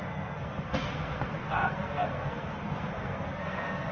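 Background noise of a large gym: a steady low rumble with faint, indistinct distant voices, a thin high tone near the start and a single click about a second in.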